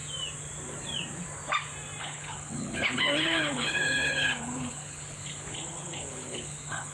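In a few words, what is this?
rooster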